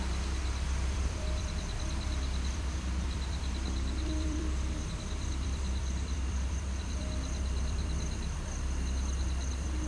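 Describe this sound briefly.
Night insects chirping: a steady high trill.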